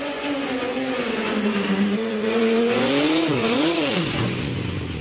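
A superbike engine at high revs. Its pitch sags slowly, then rises and falls twice, and it drops away about four seconds in, leaving a steady rushing noise.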